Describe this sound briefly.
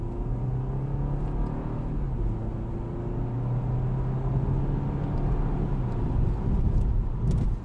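BMW 318i (G20) four-cylinder turbo with automatic gearbox accelerating.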